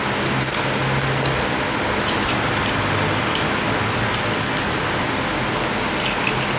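Light scattered clicks and crackles from hands handling a self-adhesive hook-and-loop strip and a small die-cast toy car, over a steady background hiss.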